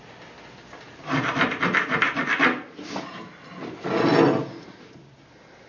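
Metal speed square scraped across the rough face of an OSB sheet, twice: a longer scrape about one and a half seconds in and a shorter one about four and a half seconds in.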